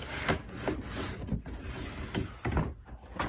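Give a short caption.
Cardboard shipping box being handled and opened: flaps lifted and rubbing, and a boxed laptop sliding out, with scattered light knocks and scraping.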